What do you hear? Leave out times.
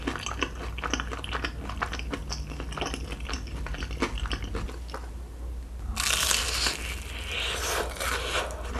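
Close-miked eating sounds of a person biting and chewing crunchy fried food from a skewer: a steady run of small crunches and mouth noises.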